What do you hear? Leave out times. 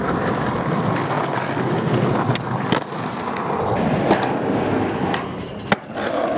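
Skateboard wheels rolling on rough asphalt, with several sharp clacks of the board being popped and landed.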